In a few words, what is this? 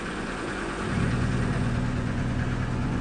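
car engine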